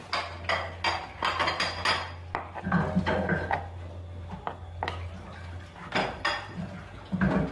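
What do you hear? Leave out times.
Kitchen knife chopping fried liver on a wooden cutting board: irregular runs of sharp knocks.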